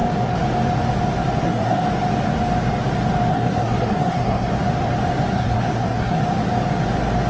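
Large cargo ship passing close alongside the quay: a steady low rumble of its engines and machinery, with a single steady high whine held over it.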